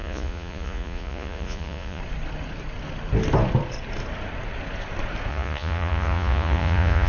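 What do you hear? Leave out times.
Road traffic passing.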